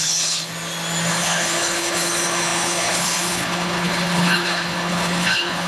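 Tormach PCNC 770 CNC mill taking a roughing cut in aluminum with a 3/4-inch integral shear hog. The spindle gives a steady hum under the noise of the cutter chewing through the metal.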